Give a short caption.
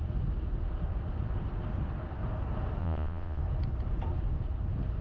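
Steady wind rumble buffeting the microphone of a rider cycling along at speed.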